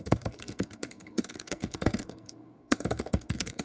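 Fast typing on a computer keyboard: one run of keystrokes, a short pause about two and a half seconds in, then a second quick run.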